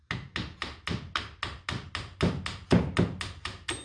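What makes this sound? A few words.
metal knocking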